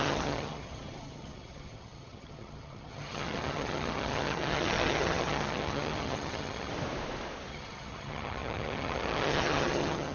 山水沙灘, Magong City - At the beach
At the beach, Sound of the waves
Zoom H6 Rode NT4